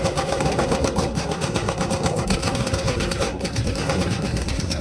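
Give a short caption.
Hydraulic rock breaker on an excavator hammering its chisel into rock, a rapid, even stream of blows.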